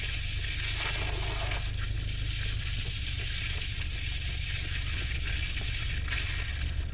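Steady wind rumble and hiss on the microphone outdoors, with a few brief scuffs of sneakers on the asphalt road.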